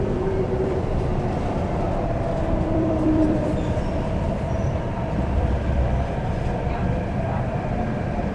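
Onboard running noise of an MTR CNR Changchun C-train motor car: a steady rumble of wheels on rail with the whine of its IGBT-VVVF traction inverter and motors, the tones sinking slowly in pitch.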